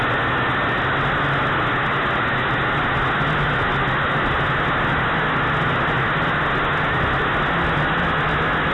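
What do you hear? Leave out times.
JJRC H8C quadcopter's four motors and propellers buzzing steadily in flight, picked up loud and harsh by the quad's own onboard camera microphone, with a low hum that wavers slightly as the throttle changes.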